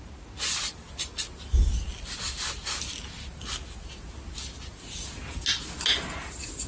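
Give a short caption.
Paintbrush brushing over sketchbook paper in repeated faint hissing strokes.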